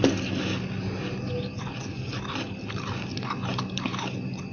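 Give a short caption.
Soft freezer frost being bitten and chewed.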